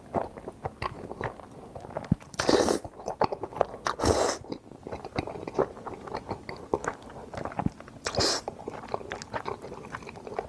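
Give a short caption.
Close-up slurping and wet chewing of creamy carbonara spaghetti with ham.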